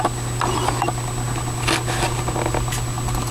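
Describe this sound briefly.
Pet fancy rat scrabbling over plush stuffed animals and bedding: scattered light patters and scratches, under a steady low hum.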